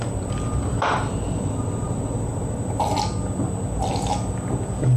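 A person sipping a drink, a few short sips and mouth noises over a steady low background hum.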